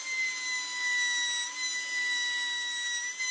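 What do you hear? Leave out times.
Dong Cheng DMR02-12 electric plunge router running and cutting along the edge of a wooden frame: a steady high whine that sags slightly in pitch as the bit takes load.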